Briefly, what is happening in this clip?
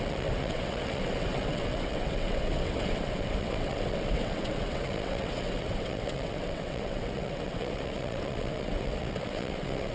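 Hurricane wind and rain as a steady rushing noise, with heavy gusts rumbling on the microphone.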